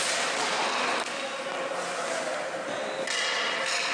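Hockey skate blades scraping across rink ice twice, once near the start and again a little past three seconds in, with a few sharp clacks between them and a faint steady hum underneath.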